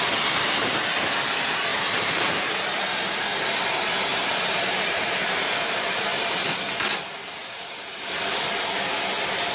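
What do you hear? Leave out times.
Gas welding torch flame hissing steadily as filler rod is melted onto a small steel part clamped in a vise.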